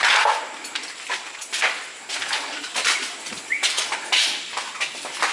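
Footsteps crunching and brushing through ground litter and undergrowth on an overgrown path, a scuffing step roughly every second, with rustling between.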